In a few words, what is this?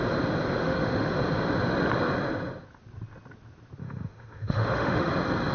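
balloon burner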